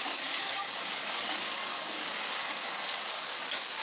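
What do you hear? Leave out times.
Chopped onions sizzling in hot oil over a cumin, curry-leaf and green-chilli tempering, stirred now and then with a spatula.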